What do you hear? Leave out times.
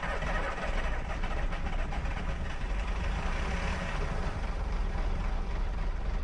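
Volvo B10 bus's diesel engine running at a steady idle, just after being started.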